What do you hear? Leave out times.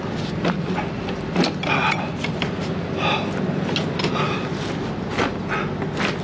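An engine idling steadily, with repeated sharp metal clicks, clanks and knocks from trailer door latch bars and handles being worked by gloved hands.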